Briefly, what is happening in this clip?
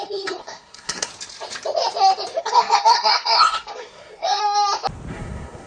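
A toddler squealing and laughing in high-pitched, repeated bursts.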